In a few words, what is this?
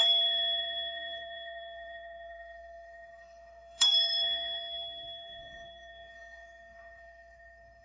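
singing bowl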